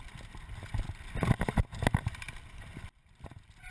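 Mountain bike clattering and thudding over a rough dirt trail at speed, with wind buffeting the camera's microphone; the noise stops suddenly about three seconds in.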